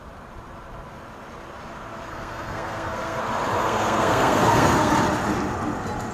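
A vehicle passing by on the road, growing louder to a peak about four and a half seconds in and then fading away.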